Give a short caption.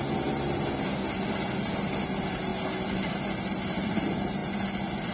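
Mahindra Balkar tractor-mounted combine harvester running steadily under load while threshing rice, engine and threshing machinery together.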